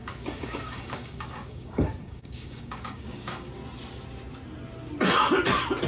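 A short burst of coughing, a few coughs close together about five seconds in. A single light knock comes about two seconds in.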